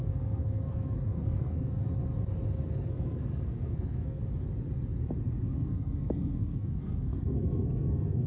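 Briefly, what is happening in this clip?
Airbus A320 cabin noise during the climb: a loud, steady rumble of the jet engines and airflow heard from a window seat over the wing.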